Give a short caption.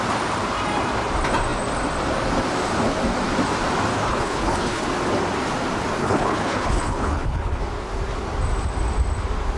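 Tram and street traffic noise, a steady dense rumble.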